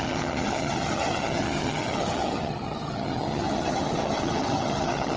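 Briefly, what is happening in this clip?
Ground fountain fireworks spraying sparks with a steady, loud rushing hiss.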